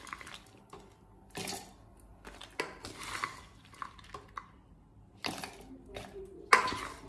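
A spatula scraping and tapping roasted spices out of a pan into a stainless steel mixer jar: irregular clinks and scrapes against metal with short pauses between them, the sharpest clink near the end.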